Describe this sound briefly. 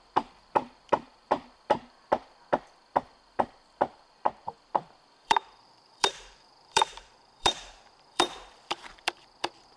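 Wood being chopped by hand with a blade.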